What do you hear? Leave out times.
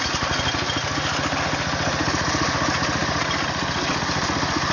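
Single-cylinder diesel engine of a Kentavr MB 1010DE-6 walk-behind tractor running steadily under load while pulling a vibrating riddle potato digger through dry soil.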